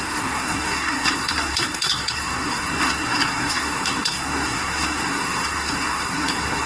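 A few sharp metal clicks and clinks, bunched about one and a half seconds in and again about three and a half seconds in, from hands working bolts into a belt tensioner's bracket. A steady low hum runs underneath.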